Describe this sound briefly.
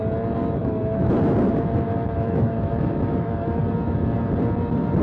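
Yamaha 20 hp outboard motor on a racing boat running steadily at high speed with a steady drone.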